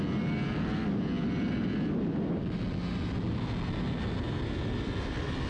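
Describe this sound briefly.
Ducati Panigale V4 SP2's V4 engine under hard riding on a race track, its pitch climbing and falling again and again as the bike accelerates and slows, with a few short breaks in the sound.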